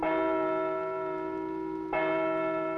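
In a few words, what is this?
church bell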